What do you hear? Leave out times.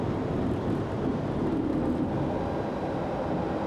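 Steady rumble and rush of airflow and engine noise inside an Airbus A321 airliner cockpit during descent.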